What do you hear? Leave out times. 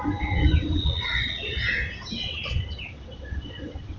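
Birds chirping, many short overlapping calls and whistles, over a low background rumble.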